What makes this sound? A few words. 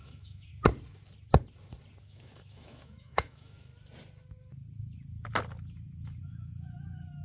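knock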